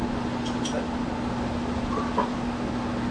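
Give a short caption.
A steady machine hum with a low tone, under scattered light metal clinks and taps from a shock absorber being compressed and fitted to its axle mount.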